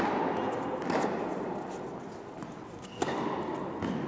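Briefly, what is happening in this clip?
Tennis rackets striking the ball in a rally.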